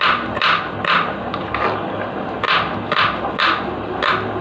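Kitchen knife chopping garlic on a cutting board: sharp taps of the blade striking the board, about eight in all, with a pause of about a second and a half after the first three.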